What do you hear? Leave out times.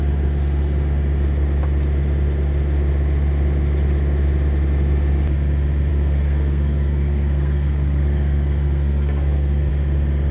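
Steady low drone of an idling diesel engine, with a few faint clicks and rubs from a rubber serpentine belt being handled and fed over pulleys.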